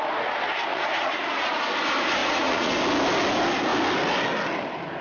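F-22 Raptor's twin afterburning turbofan engines passing overhead during a flying display. The jet noise builds to its loudest a little past the middle, then eases off near the end.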